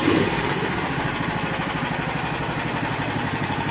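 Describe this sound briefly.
Zongshen engine of a Pomor motorized snow tow-sled running steadily and evenly, without misfiring, on fresh NGK spark plugs.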